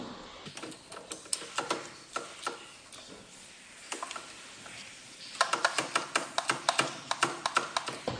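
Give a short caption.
Hand socket ratchet clicking in short runs, with metal tools and parts clinking, while the belt tensioner is bolted back onto the engine.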